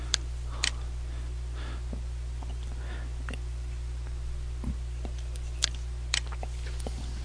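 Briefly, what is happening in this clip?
Computer mouse button clicking several times at irregular intervals, each a short, sharp click, as stamp entries are selected with Ctrl-clicks. A steady low electrical hum runs underneath.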